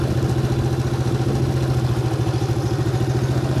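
Small motorbike engine running steadily with an even, rapid pulsing, heard from the moving bike.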